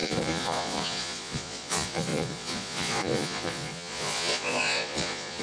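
Footsteps and scrambling over ice-covered rocks: irregular knocks and scrapes of boots on rock and ice, about half a dozen, with the sharpest about a third of the way in.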